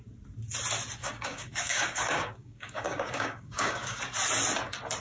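Paper rustling and crinkling as a folded card is opened and handled, in a series of short, uneven rustles.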